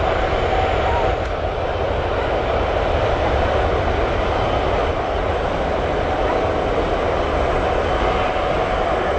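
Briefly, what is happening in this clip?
Airbus A350-900 jet engines (Rolls-Royce Trent XWB turbofans) spooling up for takeoff.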